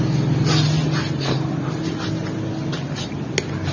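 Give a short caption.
Steady low mechanical hum with a few light clicks and taps from hand work on a motorcycle's steering head.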